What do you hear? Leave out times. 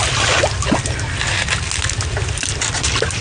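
Cast net rustling and crackling against grass as hands pull its mesh apart to free caught fish, a steady run of small irregular clicks and scrapes.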